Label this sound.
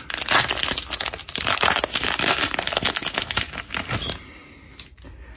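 booster pack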